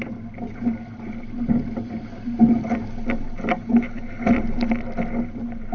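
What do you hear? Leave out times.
Outrigger canoe moving through choppy water under paddle, with paddles splashing and water washing along the hull, and irregular sharp splashes and knocks throughout.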